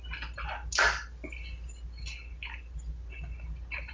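Close-miked chewing of sauced Doritos nachos: soft wet mouth and lip sounds with small clicks, and one louder, sharper sound about a second in.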